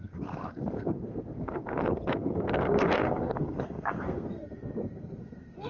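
Two Belgian Malinois puppies play-fighting, growling and scuffling, swelling to their loudest about halfway through and then easing off.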